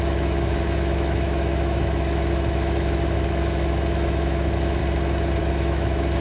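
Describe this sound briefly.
AEG Lavamat L6FB67490 front-loading washing machine spinning at 1400 rpm, its inverter motor and drum running at a constant speed. It makes a steady low hum with a few even higher tones over it, neither rising nor falling.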